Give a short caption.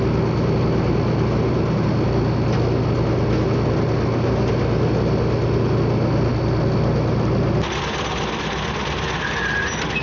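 Tractor running steadily while pulling a New Holland 488 haybine (mower-conditioner) cutting hay: a steady engine drone with a thin high whine.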